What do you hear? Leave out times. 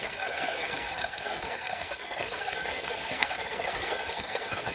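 Small electric gear motors of a wired remote-controlled robot car whirring steadily with a faint whine as it drives over rough, lumpy soil.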